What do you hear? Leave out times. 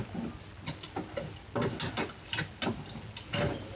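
Clothes hangers clicking and knocking on a wardrobe rail as hanging clothes are pushed aside and handled.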